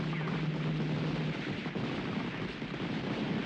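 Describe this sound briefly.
Dense, continuous gunfire, much of it rapid automatic fire, as in a heavy firefight.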